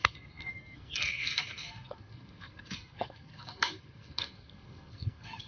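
A brief raspy animal call about a second in, just after a short high chirp, with scattered sharp clicks and ticks.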